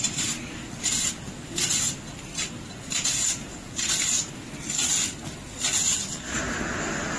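Kitchen knife slicing through an onion held in the hand: a series of short, crisp cuts, roughly one a second, that stop about six seconds in.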